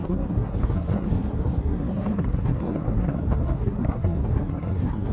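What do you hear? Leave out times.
Wind buffeting the microphone: a steady, deep rumbling rush of noise with no distinct events.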